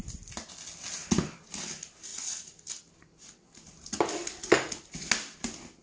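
A knife cutting the packing tape on a cardboard shipping box and the flaps being pulled open: irregular scraping, ripping and knocking of cardboard, loudest a couple of times near the middle and end.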